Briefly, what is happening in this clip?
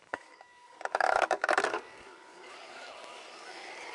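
Axial Deadbolt 1/10-scale RC crawler climbing rock.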